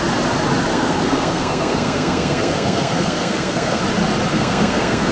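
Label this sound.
waterfall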